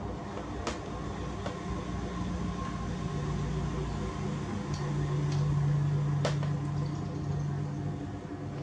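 A steady low hum, broken by about five sharp clicks and knocks of plastic, the strongest about six seconds in, as a baby monkey and a kitten scramble over a plastic baby walker and pet carrier.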